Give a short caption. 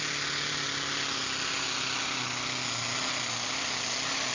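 Scania 142 pulling truck's diesel engine running at full throttle under heavy load as it drags a truck-pulling sled, a loud, steady engine note whose pitch holds fairly even.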